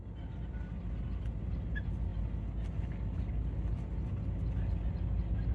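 Dogs growling as they wrestle in a play-fight: a low, rough growl that goes on without pause.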